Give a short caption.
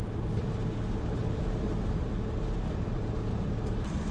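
Car road noise heard from inside the cabin at highway speed on a wet road: a steady low rumble of engine and tyres.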